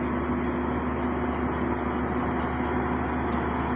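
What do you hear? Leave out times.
Heavy diesel road-building machinery, a motor grader and a single-drum road roller, running steadily at work.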